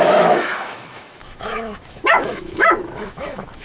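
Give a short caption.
A run of animal sounds.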